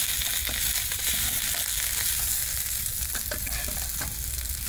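Chopped onion frying in fat in a camping cauldron, a steady sizzle with a few light clicks and knocks from stirring.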